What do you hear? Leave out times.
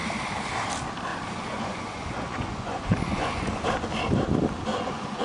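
Two Labrador retrievers tugging and scuffling over a rubber ball on dry grass.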